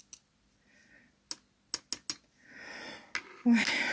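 Light, sharp clicks of tapping on vintage clip-on earrings with blue moulded stones, about eight scattered taps, to test what the stones are made of, which the owner takes for glass.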